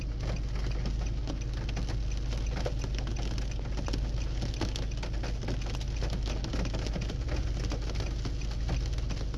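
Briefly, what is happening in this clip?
Steady rain falling, many small drop ticks over an even hiss.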